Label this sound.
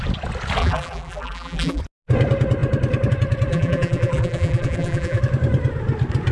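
boat engine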